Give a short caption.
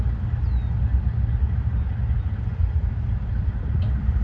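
Heavy diesel truck engines hauling a super-load at a crawl: a steady low rumble.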